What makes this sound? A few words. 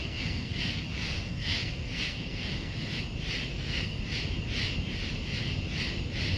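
chirping animal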